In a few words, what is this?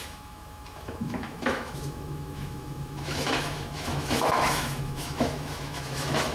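wall decal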